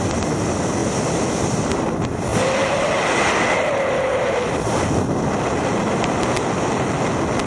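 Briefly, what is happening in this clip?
Steady loud rush of wind over the camera microphone during wingsuit flight in freefall.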